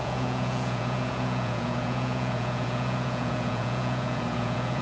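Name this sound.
motorcycle engine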